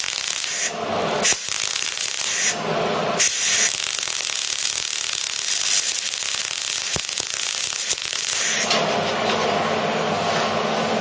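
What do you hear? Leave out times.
MIG welder laying a plug (puddle) weld through a hole in a steel repair panel.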